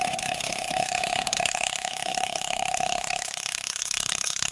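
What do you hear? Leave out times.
Power-assisted engraving handpiece humming in on-off spells as a graver cuts fine lines into a nickel.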